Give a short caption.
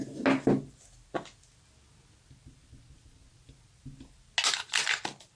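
Light clicks and taps of a hard acrylic stamp block and craft supplies being handled and set down on a wooden tabletop.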